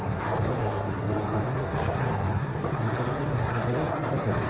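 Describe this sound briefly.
Swimming-pool water sloshing and lapping against the tiled pool edge close to the microphone: a steady wash of noise with a few small splashes.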